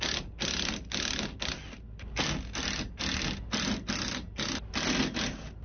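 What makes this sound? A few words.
power drill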